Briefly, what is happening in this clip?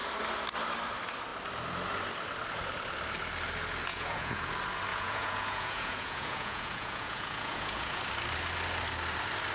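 Delivery truck engine running at idle, a steady low hum, with a couple of sharp clicks early on.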